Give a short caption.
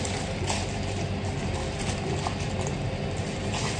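Steady low hiss of room tone.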